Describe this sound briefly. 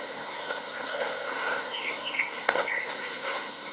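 Wild birds chirping and singing, many short calls overlapping.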